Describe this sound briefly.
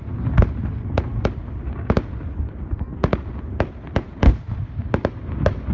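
Aerial fireworks going off in quick, irregular succession.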